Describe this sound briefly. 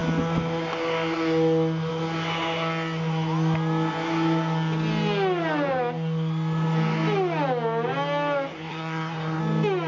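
Makita 18V cordless random orbital sander running against plywood edges, a steady motor whine.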